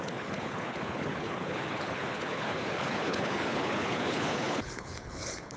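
Steady rushing of flowing river water. It cuts off abruptly about four and a half seconds in.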